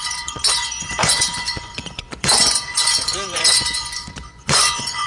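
Basketballs striking steel hoop rims one after another, each clang leaving the rims ringing, mixed with balls thudding on the hardwood floor. There is a string of sharp strikes, the loudest a little after four and a half seconds in.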